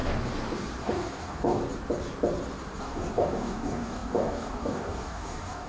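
Handwriting on a board or writing surface: a string of short pen or chalk strokes at an irregular pace, one to two a second, with one louder stroke near the end.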